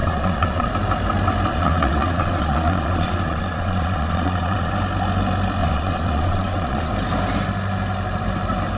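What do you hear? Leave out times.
Heavy diesel engine of earthmoving equipment running steadily at a low, even speed.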